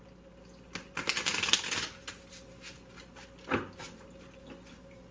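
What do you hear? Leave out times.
A deck of tarot cards shuffled by hand.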